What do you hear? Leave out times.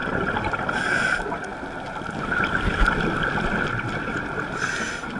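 Underwater scuba breathing through a regulator.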